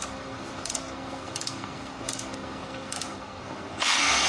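Hand socket ratchet clicking on a shock absorber's upper nut, five short strokes about 0.7 s apart. About four seconds in, a cordless impact wrench lets off a loud burst on the shock's lower bolt.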